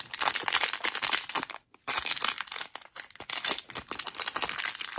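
A small plastic wrapper crinkling and tearing as it is pulled open by hand to get at a tiny vinyl figure, with a brief pause about two seconds in.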